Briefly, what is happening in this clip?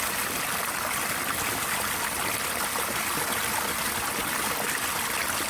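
Small mountain stream running strong over rocks, a steady rush and splash of water pouring through a narrow chute between boulders, its flow swollen by snowmelt and recent heavy rain.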